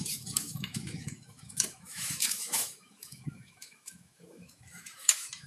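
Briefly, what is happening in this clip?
Irregular metallic clicks and knocks of a wrench with a long pipe extension being worked on cylinder head bolts, tightened by hand and feel without a torque wrench.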